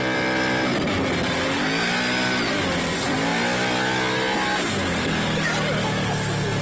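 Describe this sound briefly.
Can-Am Maverick 1000R side-by-side's V-twin engine running under way, heard from on board.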